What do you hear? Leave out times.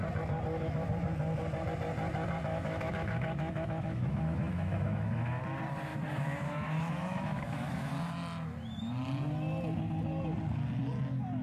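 A car engine is revved hard over and over in the mud.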